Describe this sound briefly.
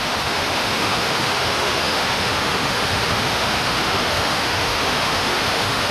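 Heavy pre-monsoon rain squall.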